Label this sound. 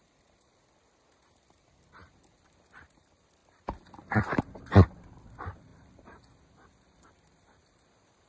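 dog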